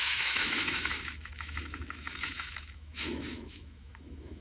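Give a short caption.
Square diamond-painting drills being shaken in a plastic drill tray.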